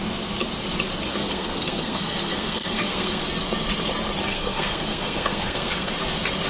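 Onion, garlic and ginger paste frying in oil in an aluminium pot, sizzling and bubbling steadily with many small pops. A short louder chirp-like sound comes near the end.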